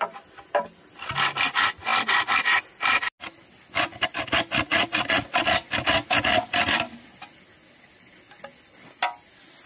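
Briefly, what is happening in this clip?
Hand saw cutting through green bamboo poles in two bouts of rapid back-and-forth strokes, with a few short knocks between the bouts.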